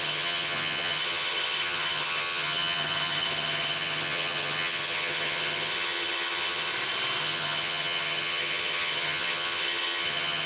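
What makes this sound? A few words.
hand mixer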